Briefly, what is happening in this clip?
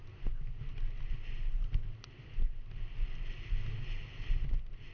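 Mountain bike riding fast down a dirt and leaf-litter trail, heard through a helmet-mounted camera: heavy wind buffeting on the microphone over the rumble and hiss of the tyres.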